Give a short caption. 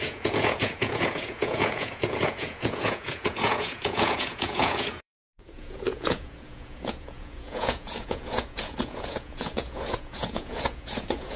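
Electric food chopper running, its steel blades chopping food in a glass bowl: dense rapid clicking and scraping over a low motor hum. The sound breaks off and changes abruptly several times.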